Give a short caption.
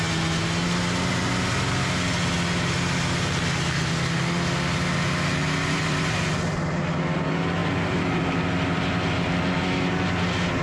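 A vehicle engine running at fairly steady high revs, its pitch wavering a little as the throttle shifts.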